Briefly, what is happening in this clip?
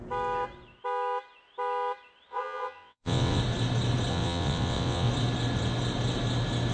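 A car horn sounds four short, evenly spaced honks.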